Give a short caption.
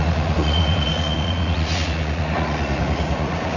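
Diesel freight locomotives running with a steady low drone as the train moves slowly, with wheel and rail noise and a few short high-pitched squeals.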